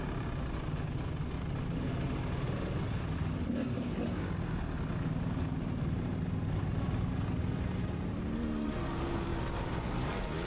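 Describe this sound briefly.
Rieju MR300 two-stroke enduro motorcycle engine running under load.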